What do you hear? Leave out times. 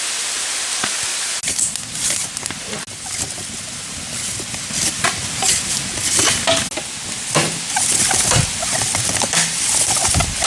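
A steady rushing hiss.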